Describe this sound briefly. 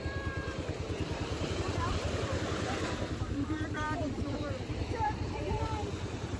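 A motorboat engine running steadily: a low, fast, even pulsing rumble that goes on throughout, with people talking over it at times.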